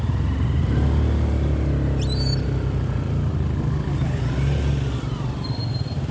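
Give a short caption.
Vehicle engine running while driving along a rough road, a steady low hum with road rumble that rises and falls a little in pitch, with a few light rattles.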